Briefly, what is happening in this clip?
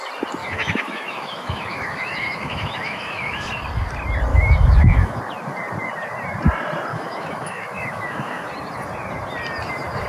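Birds singing and chirping throughout.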